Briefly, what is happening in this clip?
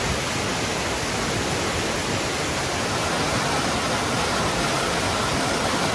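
Waterfall and whitewater rapids rushing: a steady, loud wash of falling and churning water, with a few brief low rumbles.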